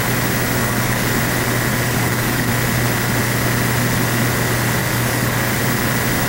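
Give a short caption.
Steady hiss with a low hum and a faint high-pitched tone underneath, unchanging throughout; background noise with no distinct events.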